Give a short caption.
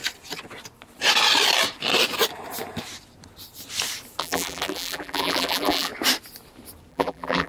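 Cardboard packaging being handled: a box flap pulled open and an inner box slid out, with scraping and rubbing of cardboard on cardboard.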